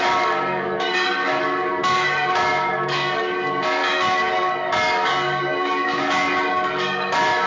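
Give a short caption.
Several church bells swinging and ringing together close up, their clappers striking again and again so that the tones overlap in a continuous peal, with a deeper bell sounding at a slower steady beat beneath the higher ones. The bells are swung on wheels by electric motors.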